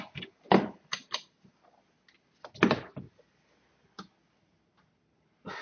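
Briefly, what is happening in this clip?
Objects being handled on a workbench.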